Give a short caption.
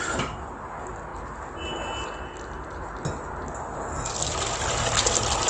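Thick tomato sauce with cooked white beans being poured from a pot into a glass bowl.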